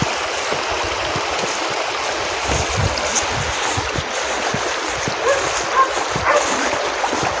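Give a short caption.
Shallow river running over stones, a steady rush of water.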